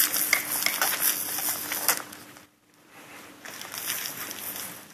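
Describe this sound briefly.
Crinkly plush monkey toy hanging from a baby play gym, swatted and grabbed by an infant, rustling and crinkling in several bursts.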